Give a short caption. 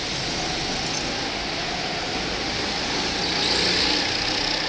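Go-kart engines running as karts drive around an indoor track.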